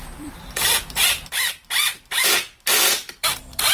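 Cordless impact driver driving a pocket-hole screw into a pine frame joint in several short bursts of the trigger, the motor whining up and down with each burst.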